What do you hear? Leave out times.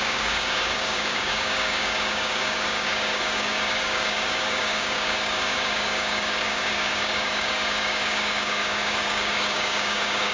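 2010 Toyota Camry's 3.5-litre V6 (2GR-FE) idling steadily, heard from above the engine under the open hood, still cold, within about a minute of a cold start.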